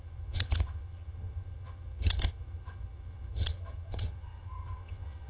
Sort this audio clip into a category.
Sound effects > Other